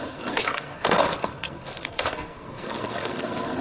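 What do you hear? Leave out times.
Skateboard on asphalt during repeated nollie varial kickflip attempts.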